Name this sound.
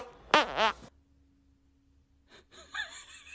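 laughter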